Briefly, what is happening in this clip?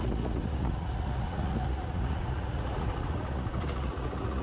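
Wind noise on the bike-mounted camera microphone, with a Benelli TRK 502 parallel-twin motorcycle engine running underneath at low road speed.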